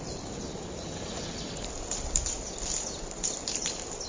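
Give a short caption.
Wood fire crackling, with scattered sharp pops over a low steady rumble.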